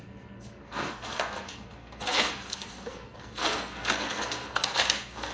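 Rummaging sounds: several irregular bursts of rustling and knocking as food packages are handled and taken off pantry shelves.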